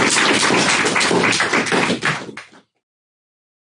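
A small audience applauding with dense, irregular hand claps that cut off suddenly a little under three seconds in.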